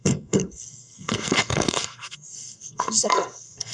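A handful of short knocks and clatters from objects being handled and set down on a hard surface, in a few clusters with quiet between.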